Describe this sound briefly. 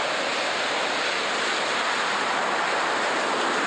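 Boeing 727's three Pratt & Whitney JT8D turbofans at takeoff power as the jet rolls and climbs out: loud, dense jet noise with a whine that slides steadily down in pitch as the plane passes, the sound growing deeper.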